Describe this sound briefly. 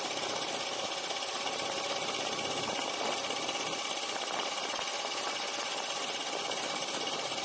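Dnepr MT-9 sidecar motorcycle's flat-twin engine running steadily under way at an even road speed.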